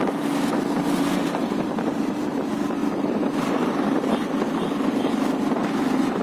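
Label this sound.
vehicle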